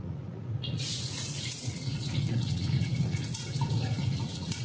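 Hot oil in an iron wok sizzling as small thawed fish go in. The sizzle starts suddenly about a second in and carries on steadily.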